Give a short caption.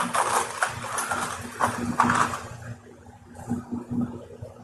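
Handling of quilted fabric and a zipper.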